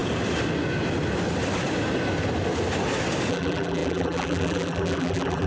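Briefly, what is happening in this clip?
Freight cars loaded with garbage containers rolling past at close range: a steady, loud rumble of steel wheels on the rails.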